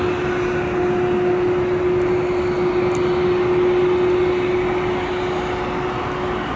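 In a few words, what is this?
turboprop airliner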